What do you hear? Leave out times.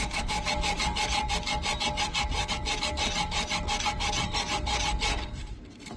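A hand tool worked at the hub of an HVAC blower wheel, loosening the blower motor inside it. Irregular knocks and handling noises come first.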